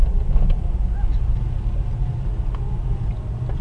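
Car driving, its engine and road rumble heard from inside the cabin as a steady low drone.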